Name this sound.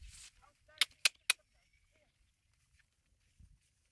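clicks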